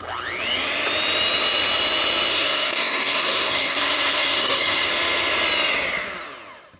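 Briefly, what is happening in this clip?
Electric hand mixer whipping meringue.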